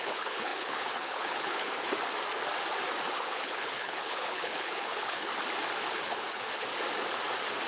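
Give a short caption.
Small stream babbling over rocks: a steady, even rush of flowing water.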